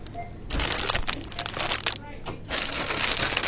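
Plastic packaging crinkling as it is handled, in two spells of rustling, about a second in and again near the end.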